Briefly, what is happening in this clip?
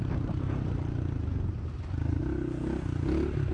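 Stock Honda CRF110F's small single-cylinder four-stroke engine running under throttle on a dirt track.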